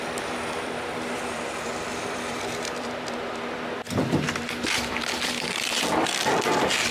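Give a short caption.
Paper template being lifted and pulled off a car hood.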